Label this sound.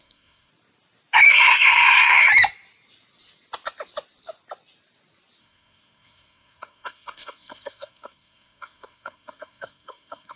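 junglefowl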